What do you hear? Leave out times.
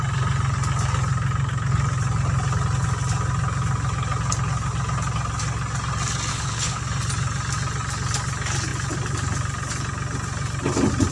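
Compact farm tractor's engine running steadily as it pulls a trailer, gradually fading as it drives away.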